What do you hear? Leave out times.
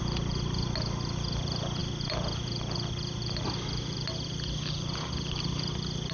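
Night ambience of insects trilling, a steady fast pulsing high chirr, over a low hum. A handful of small sharp clicks are scattered through it.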